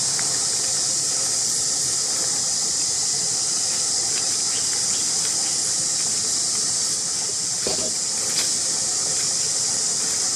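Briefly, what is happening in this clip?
A steady, high-pitched drone of insects fills the background without a break. A few faint short rustles and ticks sound over it at scattered moments.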